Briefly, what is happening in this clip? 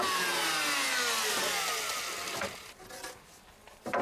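Electric power tool's motor running at full speed with a steady high whine.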